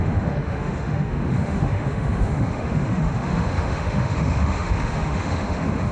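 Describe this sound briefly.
Heavy army cargo truck's diesel engine running steadily as the truck rolls slowly in, with a deep low rumble.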